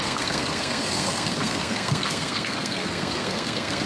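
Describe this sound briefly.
Steady rushing outdoor background noise, like running water.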